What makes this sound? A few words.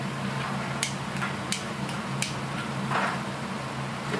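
dishes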